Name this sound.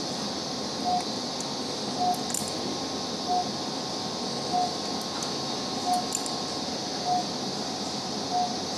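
patient monitor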